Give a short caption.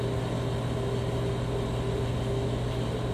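A steady low machine hum that does not change.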